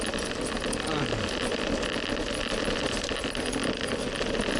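Boosted Board electric skateboard rolling over a rough, debris-strewn asphalt path: a steady rolling road noise with scattered small ticks and rattles.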